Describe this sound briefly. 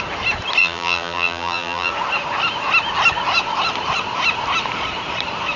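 A colony of gulls calling, many short yelping calls overlapping continuously.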